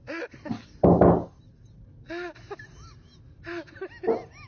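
A loud double knock about a second in, along with several short, high-pitched squeaky calls.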